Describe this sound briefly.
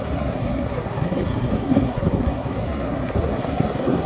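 Boat engine running steadily, a low rumble with water rushing past the hull.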